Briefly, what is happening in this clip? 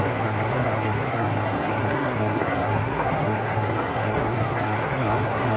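KiHa 11 diesel railcars idling at standstill: a steady engine hum with a low pulsing throb. A few brief sharp clicks.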